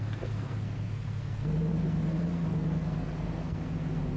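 An off-road vehicle's engine running as it drives the trail, its note shifting up and getting louder about one and a half seconds in. A single sharp knock comes near the end.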